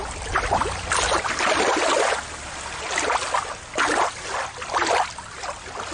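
Water lapping and splashing in irregular surges.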